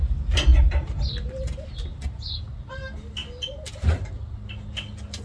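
Short bird chirps and calls with some clucking, and a single dull thump about three and a half seconds in.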